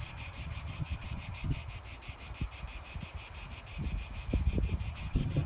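Cicadas singing steadily, a high, rapidly pulsing buzz. Low irregular rumbles of wind on the microphone grow stronger toward the end.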